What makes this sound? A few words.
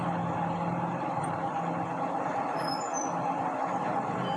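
lathe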